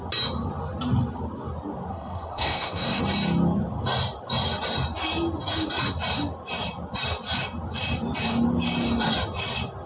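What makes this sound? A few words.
vegetable peeling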